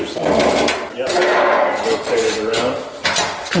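Metal clanks and scrapes from a welded steel support frame for a gun safe being shifted by hand, with several sharp knocks.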